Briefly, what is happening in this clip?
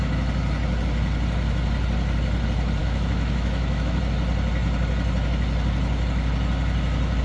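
1978 Chevrolet C65 grain truck's engine idling steadily while it drives the hydraulic hoist raising the grain box.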